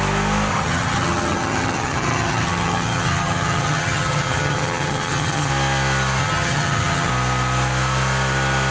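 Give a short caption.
Suzuki Shogun 125's single-cylinder four-stroke engine running at raised revs to warm up, its speed slowly drifting up and down.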